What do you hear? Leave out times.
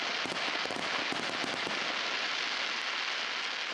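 Fireworks display: dense, rapid crackling and popping from bursting shells and fountains, coming in waves that each start abruptly.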